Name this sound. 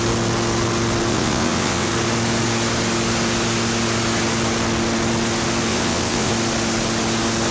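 aircraft engine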